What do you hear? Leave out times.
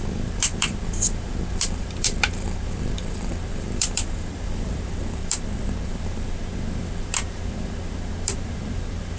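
A domestic cat purring steadily, with sharp clicks over it, singly and in quick runs of three or four.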